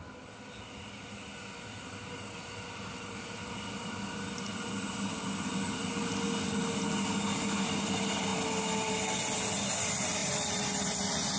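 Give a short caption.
Rhaetian Railway metre-gauge electric train approaching and passing on a curve, wheels running on the rails with a high squeal from the curving track.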